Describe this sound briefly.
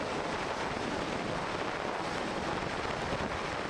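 Steady rush of wind over the microphone of a camera speeding down a zip line.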